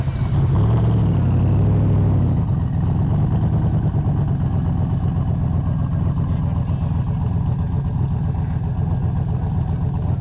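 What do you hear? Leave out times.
Turbocharged engine of an old rat-rod pickup truck idling with a low, uneven rumble.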